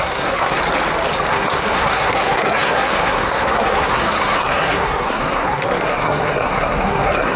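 Floodwater flowing, a steady rushing of water with a few faint small splashes.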